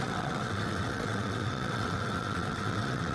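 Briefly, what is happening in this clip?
Kawasaki Ninja 400 parallel-twin engine held at high revs at full throttle near top speed, its note rising only slowly, under loud, steady wind rush on the onboard microphone.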